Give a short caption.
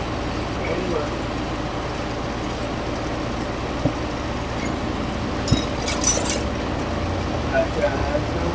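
Steady hiss of a Carlisle CC lampworking torch burning.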